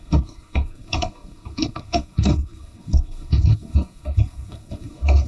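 Screwdriver working at a screw on a mixer's circuit board: a string of irregular small clicks and taps of metal on the screw and board, loudest about two and a half and three and a half seconds in.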